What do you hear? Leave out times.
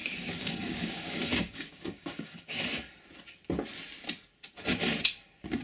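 Box cutter slitting the packing tape along a large cardboard box, with irregular scraping and tearing of tape and cardboard.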